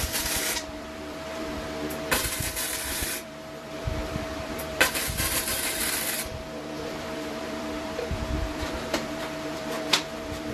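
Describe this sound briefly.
Horizontal metal-cutting bandsaw running steadily as it cuts through steel square tubing.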